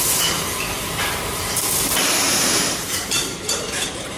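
Metalworking workshop noise: scattered clinks and knocks of metal, with a loud hissing rush lasting about a second a little past halfway.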